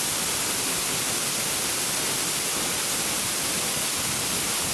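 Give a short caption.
Waterfall pouring onto rocks, with stream water rushing below: a loud, steady rush of falling water, mostly high hiss.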